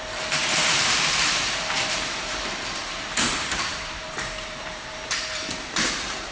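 City street sounds: a vehicle swishes past about half a second in, followed by a few sharp clacks or knocks.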